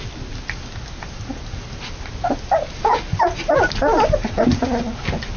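Black Labrador puppies, nearly three weeks old, whimpering and squealing in a run of short high cries that starts about two and a half seconds in and lasts a couple of seconds, with faint light ticks and rustles before it.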